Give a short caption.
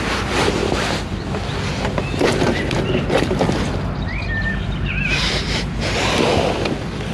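Handling noise of a landing net being drawn in and worked with a netted carp inside: scattered clicks, knocks and rustling of the net frame and mesh.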